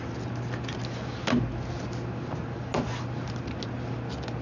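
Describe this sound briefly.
Trading cards being handled, with a few isolated sharp clicks.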